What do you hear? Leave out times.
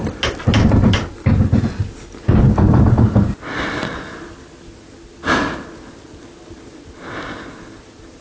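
Repeated knocks, clunks and rattles as a large flat-screen TV is worked onto the metal arms of a full-motion wall mount.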